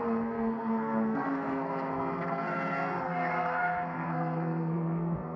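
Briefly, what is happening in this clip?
BMW 325i E92's N52B25 naturally aspirated straight-six, with aftermarket headers, an open intake and a stainless exhaust, revving hard on track through several cut-together clips, its pitch climbing and dropping with throttle and gear changes.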